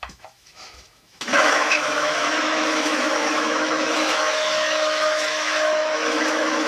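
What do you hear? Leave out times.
Electric stick blender running in a crock pot of soap batter (oils mixed with lye solution), blending it to thick trace for hot-process soap.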